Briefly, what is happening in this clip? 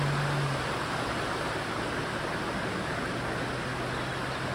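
A Volvo 850's five-cylinder engine drives past and away through shallow floodwater, fading as it goes, over an even rush of water and tyre spray.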